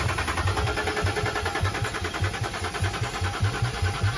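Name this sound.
diesel engine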